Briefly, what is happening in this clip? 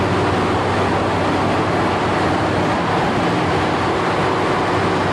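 BMW E38's 4.4-litre V8 through an Eisenmann exhaust, driven through a tunnel: a loud, steady exhaust drone at roughly constant revs over road and wind noise.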